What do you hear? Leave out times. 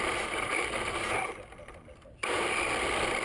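Onboard sound of an HPI Mini Trophy RC truck running on a Velineon VXL-3s brushless system: a steady motor and gear whine with tyre rumble on asphalt, loud and close.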